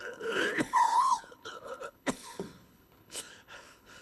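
A man moaning and whimpering in bed, as if ill with flu, with a brief high wavering whine about a second in. A couple of sharp clicks stand out.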